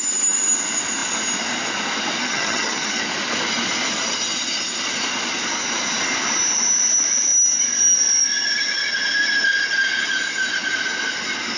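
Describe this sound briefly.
Grain train hopper wagons rolling past on steel wheels, with a steady rattle and rumble. Over it, the wheels squeal in long, high-pitched notes that slide slightly in pitch and come and go.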